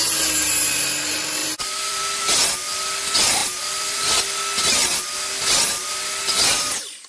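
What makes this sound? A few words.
miter saw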